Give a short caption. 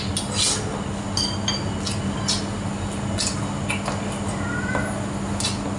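Scattered light clicks and clinks of a metal spoon and chopsticks against a porcelain rice bowl, with soft chewing sounds, over a steady low hum.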